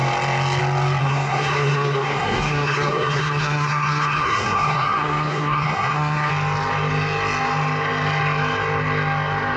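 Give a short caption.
Racing boat engines running flat out, a steady, many-toned engine drone.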